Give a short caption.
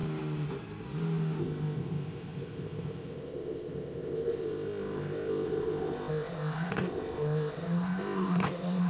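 Suzuki GSX-R1000 superbike's inline-four engine on a full Yoshimura titanium exhaust, pulling steadily up through the revs under load on a dyno run.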